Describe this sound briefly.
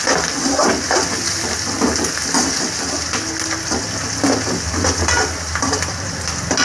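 Onion, peanut and roasted-gram tempering sizzling steadily in hot oil in a metal kadai.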